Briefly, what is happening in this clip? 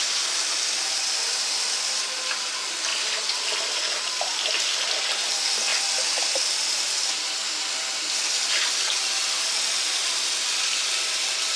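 Water running from a kitchen tap into the sink while dishes are rinsed.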